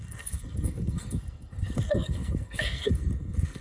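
Soft, irregular thuds and rustling of someone climbing onto a trampoline and bouncing on its mat, with a sharp click about two seconds in and a few brief voice sounds.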